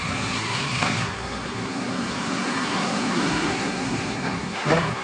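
Road traffic running by on the street, a steady engine hum and tyre noise, strongest in the first second. Two sharp clicks come close together about a second before the end.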